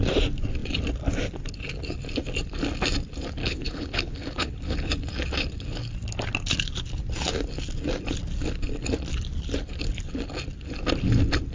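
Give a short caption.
Close-miked eating sounds: a person chewing and biting crunchy food.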